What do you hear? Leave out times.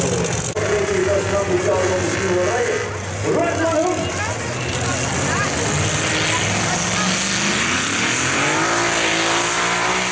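Competition pulling tractor engines.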